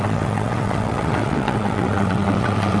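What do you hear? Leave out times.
Caterpillar D6R XL bulldozer's diesel engine running steadily under load.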